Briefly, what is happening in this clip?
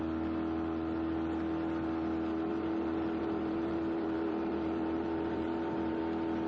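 Outboard motor pushing a small open boat along at speed, running steadily over wash and wind noise.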